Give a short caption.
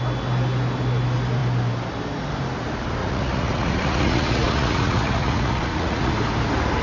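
City street traffic with heavy vehicle engines running.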